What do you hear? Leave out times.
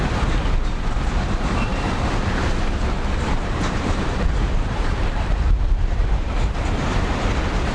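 Wind buffeting the microphone: a steady low rumble with a hiss over it.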